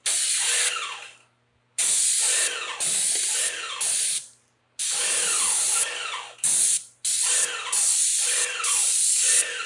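Graco Magnum X7 airless paint sprayer's gun hissing as it sprays paint, in a series of short bursts of about a second or two, starting and stopping sharply as the trigger is pulled and released.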